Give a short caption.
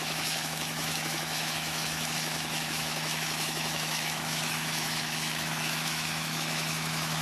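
A 1956 Hiller UH-12C helicopter running on the ground at close range: its piston engine gives a steady low tone over the rush of the turning main rotor.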